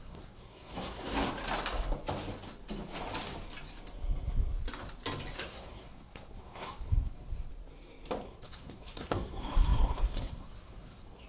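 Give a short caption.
Wood fire crackling under a paella pan, with knocks and scrapes as the burning logs are shifted with a long iron tool, over a steady low hum.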